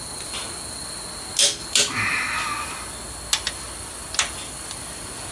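Click-type torque wrench tightening a DT466E cylinder head bolt to 150 ft-lb: two sharp, loud clicks about a second in as it reaches the set torque, then a few lighter metal ticks from the wrench's ratchet as the handle is swung back.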